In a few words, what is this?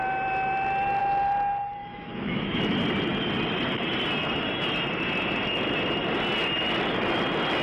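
jet engine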